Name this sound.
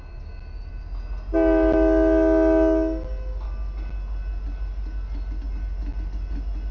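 train horn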